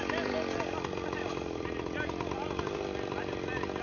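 Chainsaw engine running steadily without cutting, its note dropping a little in the first second and then holding, with people talking nearby.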